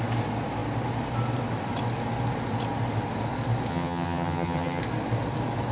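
A steady low mechanical hum, with a few faint clicks and taps.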